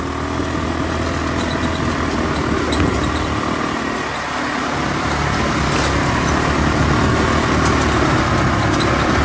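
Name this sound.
ATV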